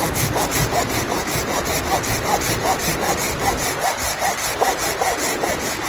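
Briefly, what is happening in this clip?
Red-handled hand saw cutting through a peeled wooden log, in a steady run of quick back-and-forth strokes with the teeth rasping in the wood.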